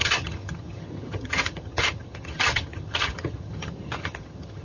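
Plastic 3x3 Rubik's cube being turned by hand: a run of short, sharp clacks as its layers are twisted, irregularly spaced with brief pauses, the loudest about a third of a second in.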